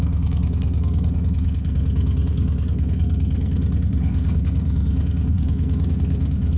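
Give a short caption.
Suzuki Burgman maxi-scooter engine idling steadily, with no revving.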